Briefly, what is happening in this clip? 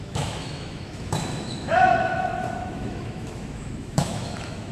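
Volleyball rally in a gym.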